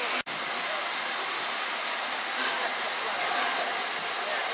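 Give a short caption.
Steady hiss of steam escaping from a standing steam locomotive.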